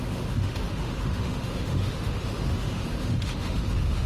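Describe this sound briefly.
Hailstones and heavy rain pelting a car's body and windshield: a dense steady hiss with many sharp ticks of impacts, over a low rumble.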